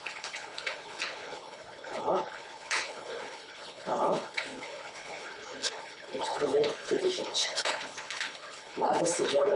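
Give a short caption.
Scattered light taps and crinkles of a plastic seasoning sachet being squeezed and shaken over chicken pieces in a plastic bowl, with brief stretches of a quiet voice in between.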